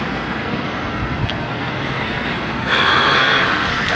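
Steady outdoor street noise, then about three seconds in a loud, hissing breath out close to the phone's microphone, lasting about a second.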